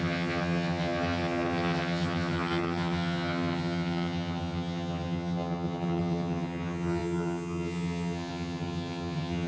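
Several dirt-track modified race cars running at racing speed, their engines droning together with shifting pitches as they lap the track. The sound dips a little near the end, then builds again.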